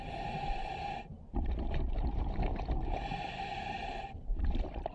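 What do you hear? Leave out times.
Diver breathing on scuba through the demand regulator of an EXO-26 full-face mask.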